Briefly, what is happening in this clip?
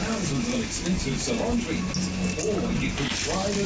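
Slotted nylon spatula scraping and tapping against a metal frying pan as fried vegetable fritters are lifted out, in scattered short clicks and scrapes, over a faint sizzle of hot oil.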